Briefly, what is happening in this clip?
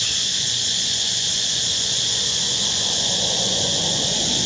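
A steady high insect chorus buzzing without pause, with a low rumble underneath.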